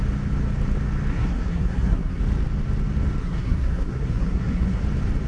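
Kawasaki Vulcan 900 cruiser's V-twin engine running steadily at road speed, with wind noise over the microphone.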